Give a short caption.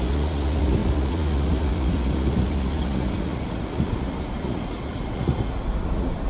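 Steady low rumble of road and engine noise inside a vehicle's cabin, as picked up by a dash cam.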